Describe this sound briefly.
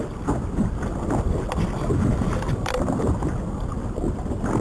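Sea water lapping and slapping against a small boat, with irregular splashes.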